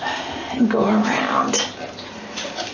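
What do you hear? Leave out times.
Small clicks and rustles of hands working on a handmade stick and its materials.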